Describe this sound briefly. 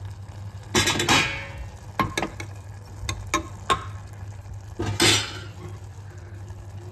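Metal kitchenware on an aluminium pressure cooker: scattered clinks and scrapes of a steel spoon against the pot.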